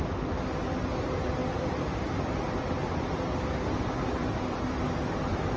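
Hose braiding machines running together on a production line: a loud, steady machine noise with a faint low hum underneath.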